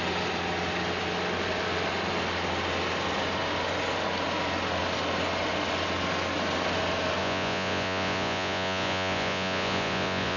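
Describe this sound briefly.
Daedong tractor's diesel engine running steadily while it pulls a rotary tiller through the soil.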